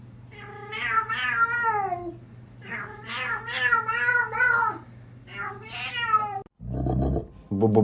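Domestic cat yowling: four long, wavering meows that bend up and down in pitch, with short pauses between them. A lower, rougher sound follows near the end.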